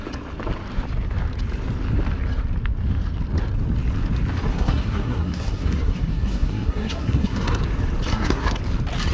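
Wind buffeting a chest-mounted camera microphone while a mountain bike's tyres roll down a dirt singletrack, with the bike clattering over bumps more often in the second half.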